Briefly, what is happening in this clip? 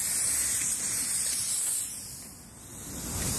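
High-pressure plural-component spray gun hissing steadily as it sprays black coating, with three brief letups in the spray.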